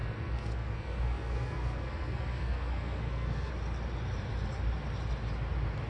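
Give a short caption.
Steady low outdoor rumble with no distinct events, loudest in the bass.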